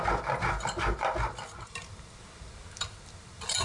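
Chocolate being grated on the fine side of a stainless-steel box grater: quick, regular scraping strokes that stop about two seconds in. A brief clatter near the end.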